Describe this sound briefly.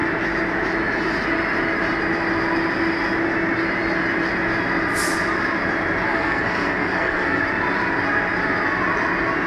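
Steady interior noise of a Kuala Lumpur Airport Express train carriage.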